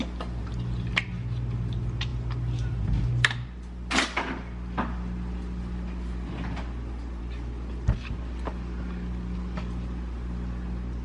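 Ketchup squeezed from a bottle onto a plate of food: a few clicks, then a short squirting burst about four seconds in, over a steady low hum. Scattered light clicks of a fork on the plate follow, with a knock about two-thirds of the way through.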